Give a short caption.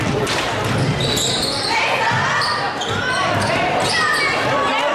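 A basketball dribbled and bouncing on a hardwood gym floor during live play, with sneakers squeaking and spectators and players shouting, all echoing in the gym.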